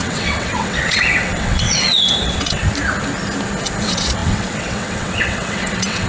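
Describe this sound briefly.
Birds chirping in short rising and falling calls, with scattered clicks and scrapes of a machete blade peeling a raw purple yam.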